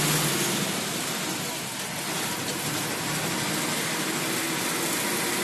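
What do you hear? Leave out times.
Bus engine running at highway speed, heard from the driver's cabin over a steady rush of road and wind noise.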